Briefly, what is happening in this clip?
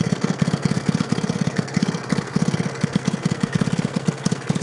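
Stuart Turner single-cylinder two-stroke engine of a vintage 50 V DC generating set running steadily with a rapid, even beat of firing strokes, driving the dynamo under the load of a board of lit bulbs.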